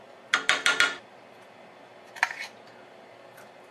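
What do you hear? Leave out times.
A wooden utensil stirring shredded dried daikon and carrot in water in a frying pan, with scattered light taps and scrapes against the pan over a faint sizzle.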